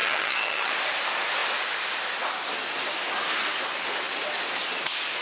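Edible oil packaging line running: a conveyor carries plastic bottles through the machine with a loud, steady mechanical noise and an occasional sharp click.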